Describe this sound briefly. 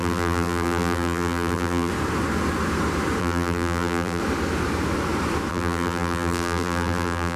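Metrolink F125 diesel locomotive running steadily while it stands at the platform.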